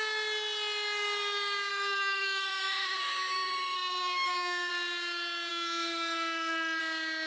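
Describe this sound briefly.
1969 5.5 kW motor-driven rotor siren spinning up.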